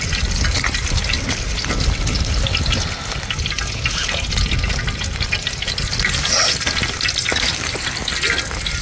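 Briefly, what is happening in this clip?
Wind buffeting the microphone, with a steady scatter of small crackles and ticks from an open wood fire burning under a kettle and pan.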